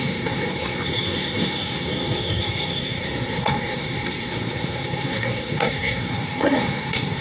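Curry simmering in a kadai with a steady sizzle while a spatula stirs, then three sharp metal clinks of the spatula against a steel bowl as fried potatoes are scraped into the pan.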